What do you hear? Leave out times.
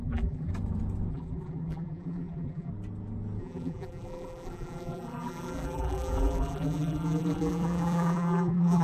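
Peugeot 106 Sport's 1.4-litre eight-valve four-cylinder engine heard from inside the cabin, running under load at fairly even revs.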